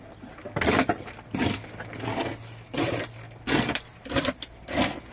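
Wood cracking and crunching in an irregular series of about nine short snaps over six seconds.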